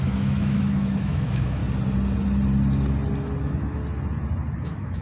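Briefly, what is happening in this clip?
GAZelle Next minibus with its Evotech 2755A engine, heard from inside the cabin as it drives along.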